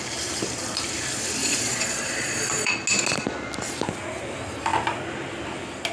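Sugar poured into a steel pot of water with a soft hiss, then a metal spoon stirring it and knocking against the pot several times, dissolving the sugar for a syrup.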